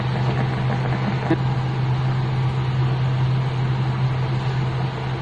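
Steady low hum with an even hiss over it, like a small motor running, unchanging throughout.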